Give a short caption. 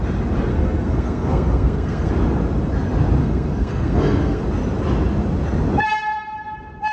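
A vintage subway train's rumble as it approaches through the tunnel.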